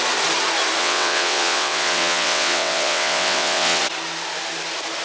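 Steady street traffic noise that drops suddenly in level about four seconds in.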